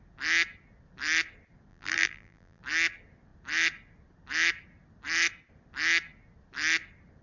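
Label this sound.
call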